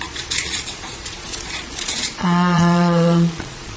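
A woman's voice holds one steady, level-pitched hum for about a second, starting past the middle. Before it come faint soft rustles of crocheted fabric being handled.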